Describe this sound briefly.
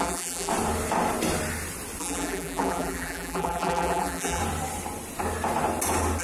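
Kitchen clatter: an irregular run of clinks and knocks of utensils against dishes.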